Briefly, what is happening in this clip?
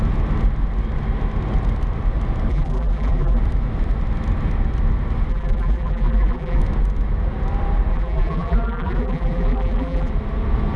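Porsche 987 Boxster S driving at speed, heard from inside the cabin: a steady, loud low rumble of road and wind noise under the faint note of its flat-six engine.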